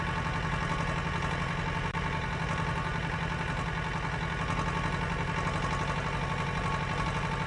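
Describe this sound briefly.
Heavy machinery engine running at a constant speed: an even, unchanging drone with no revving.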